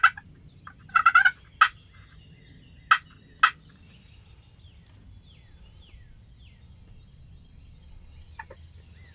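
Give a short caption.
Wild turkeys calling.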